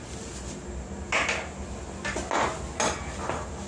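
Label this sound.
kitchen utensils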